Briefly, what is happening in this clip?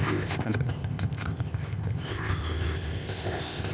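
Steady low hum of running machinery, with a few clicks and knocks from a diesel pump nozzle being handled in a transfer-tank filler neck.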